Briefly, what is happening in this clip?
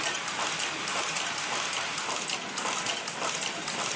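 Automatic PCB component-insertion machine running: a continuous, dense metallic clatter of rapid, uneven clicks from its indexing turret and insertion heads.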